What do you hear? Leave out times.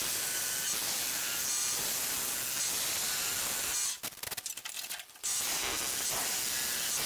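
Skew chisel cutting a spinning, partly green log on a wood lathe: a loud, steady hiss of shavings peeling off the wood.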